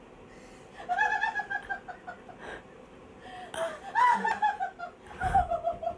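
A woman laughing from being tickled, high-pitched giggling in three main bouts, the pitch sliding down through the later ones.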